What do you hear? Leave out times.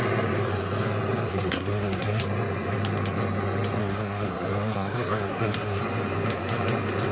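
Wood fire burning, with frequent irregular crackles and pops over a steady low rumble.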